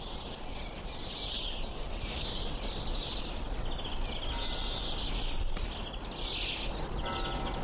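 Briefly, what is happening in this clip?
Birds singing and chirping in a dense, continuous chorus over a low steady background rumble.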